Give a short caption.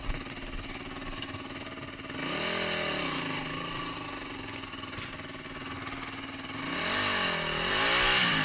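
Motorcycle engine on an off-road ride, revving up and down over and over as it picks its way over rocks.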